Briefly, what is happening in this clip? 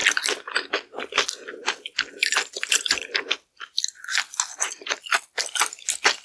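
Close-miked crunching and chewing of battered, deep-fried perilla tempura: a dense run of crisp crackles from bites, with chewing in between.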